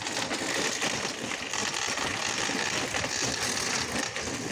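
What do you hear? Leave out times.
Irregular rustling and crackling handling noise from a handheld phone's microphone rubbing against hand or clothing while it is carried on a walk.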